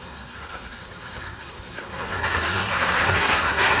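Small front-wheel-drive MPV climbing a steep, loose gravel slope, its engine working hard and its tyres scrabbling on the stones, growing steadily louder from about two seconds in as it nears.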